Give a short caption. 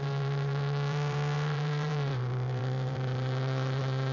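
Yamaha YZF-R15's single-cylinder four-stroke engine pulling hard at high revs, heard close up from the bike, over a rush of wind noise.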